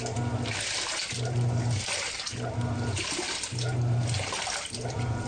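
Panasonic 16 kg top-load washing machine agitating a load in water: the pulsator motor hums in short strokes about once a second, with water sloshing and splashing between strokes.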